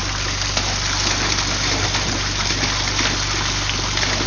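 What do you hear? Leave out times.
Water spraying steadily from the holes of a perforated PVC inflow pipe and splashing onto a pond's surface, an even rushing like rain.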